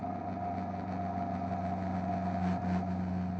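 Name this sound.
motorcycle engine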